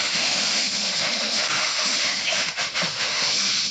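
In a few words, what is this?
matchsticks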